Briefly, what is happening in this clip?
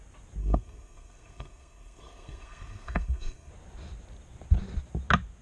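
Close handling sounds: scattered knocks, taps and rustling.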